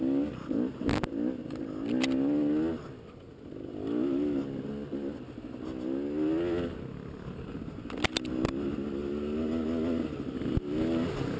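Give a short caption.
Dirt bike engine revving up and down over and over as the throttle is worked through rough trail.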